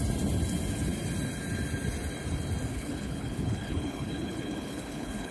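Alstom Citadis 302 tram passing close by: a steady low rumble of wheels and running gear, with a few faint steady whining tones above it, easing slightly as the cars go by.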